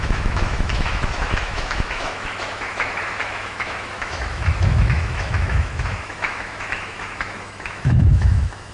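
Audience applauding, a dense patter of claps that thins out and dies away near the end. A low muffled bump comes midway and a louder one near the end.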